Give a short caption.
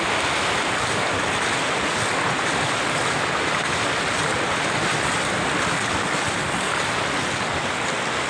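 Muddy floodwater from a downpour rushing past in a fast torrent: a loud, steady rushing noise.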